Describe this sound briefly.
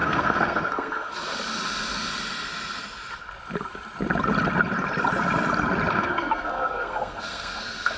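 Scuba diver breathing through a regulator underwater: a hiss on each inhalation.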